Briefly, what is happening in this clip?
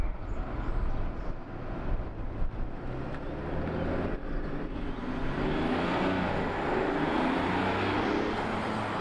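Mercedes-Benz GLE 350d SUV with its six-cylinder diesel driving up and past.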